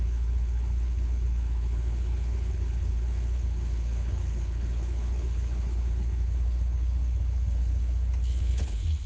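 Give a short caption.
1976 Corvette Stingray's small-block V8 running steadily at idle on its first cold start after a Quadrajet carburetor rebuild, heard from inside the cabin.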